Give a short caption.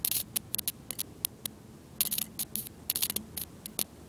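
Irregular crackling and sharp clicking as a wire tip, fed by an 80 W solar panel, is dabbed against a steel bolt and plate, striking brief sputtering arcs that do not hold.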